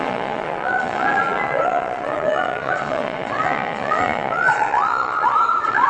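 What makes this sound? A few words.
woman yelping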